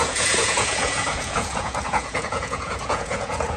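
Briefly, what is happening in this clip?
Labrador retrievers panting hard and fast.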